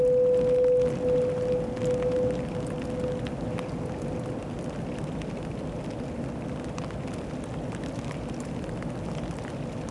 Lizard Point, Cornwall - Foghorn with rain
Trying to sleep in practically the same building where the foghorns are situated is rather stressful; I much preferred listening to the foghorns lonely tones from this distance, even if I did get a little wet.
Helston, UK